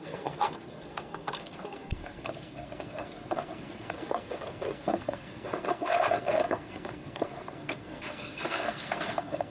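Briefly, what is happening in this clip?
Screwdriver and loose metal parts clinking, tapping and scraping against the rusty steel housing of an old ceiling fan motor as it is taken apart, in a string of sharp, irregular clicks.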